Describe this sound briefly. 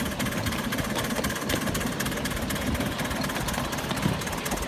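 Miniature steam locomotive running under way, its exhaust beating in a fast, even rhythm with the clatter of its wheels on the track.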